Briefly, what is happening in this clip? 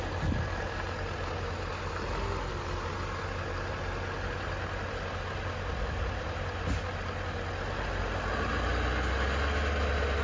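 Ford F-450 Super Duty dually pickup's engine running steadily at low speed while it pulls a fifth-wheel camper through a sharp turn, with a few short thumps along the way.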